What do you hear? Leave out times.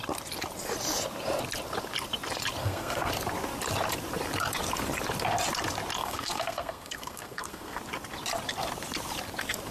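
Eating sounds from a seafood stew: chewing and biting, with irregular clicks of chopsticks, a ladle and shellfish shells against the iron cauldron-lid pan.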